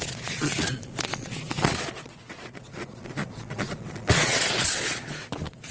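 Handling noise as the camera is moved and propped into place: irregular scraping, rustling and clicks, with a louder rasping scrape about four seconds in.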